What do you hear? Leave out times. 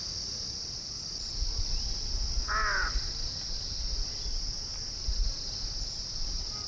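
Insects chirring in a steady high drone, with a few short bird calls scattered through.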